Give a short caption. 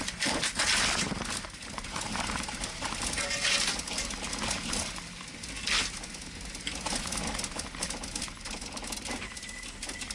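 Jeep Wrangler's engine running as it drives along a rough, overgrown dirt track, with frequent knocks and rattles over the bumps.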